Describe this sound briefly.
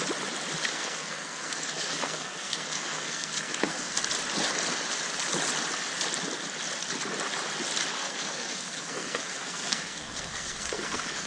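Kayak paddle strokes dipping into choppy water, each stroke giving a small splash over a steady wash of water against the kayak's hull.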